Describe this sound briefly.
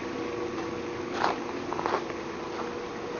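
Above-ground pool's cartridge filter pump running with a steady hum over a rush of circulating water.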